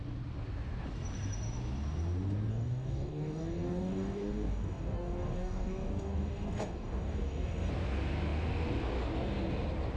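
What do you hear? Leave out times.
Steady wind rush on the microphone of a bicycle rider's camera, mixed with the noise of nearby road traffic.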